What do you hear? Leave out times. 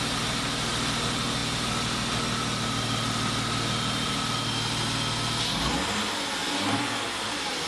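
BMW car engine idling steadily on its first run after two months standing unused.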